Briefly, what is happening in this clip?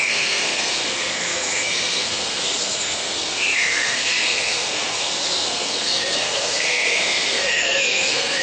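Forest nature ambience: birds calling again and again over a steady background hiss.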